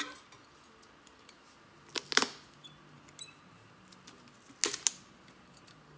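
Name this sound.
boot repair tools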